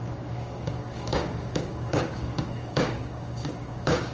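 A hand tool knocks against the metal header plate and crimp tabs of a Mercedes-Benz 190 radiator. There are about seven sharp knocks at uneven intervals, each ringing briefly.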